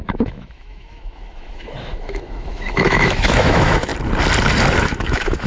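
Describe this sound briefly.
Sea water splashing and rushing against a waterproof action camera held at the waterline while a bodyboard moves through whitewater, with knocks of water and hands on the camera housing.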